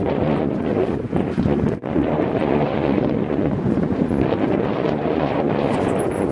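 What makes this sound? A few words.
dog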